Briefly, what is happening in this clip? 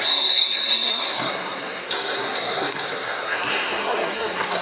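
Gymnasium hubbub: many spectators and players talking at once in a large echoing hall, with a basketball bouncing on the hardwood floor and a few short high squeaks.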